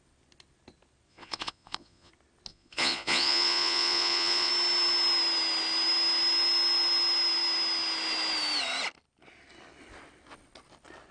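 Cordless drill driving a self-tapping screw into galvanized steel greenhouse tubing: the motor runs with a steady whine for about six seconds, then stops suddenly. Light clicks and taps of handling come before it.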